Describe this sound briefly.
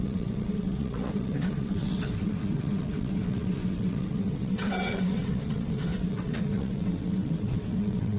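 Steady low kitchen hum with food sizzling on a flat-top griddle, and a few sharp clinks and knocks as ceramic plates and utensils are handled.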